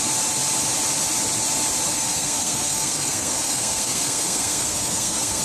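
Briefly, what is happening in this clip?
Rover Jet 1 recreation's gas turbine engine running while the car is driven: a steady whine over a loud rushing hiss.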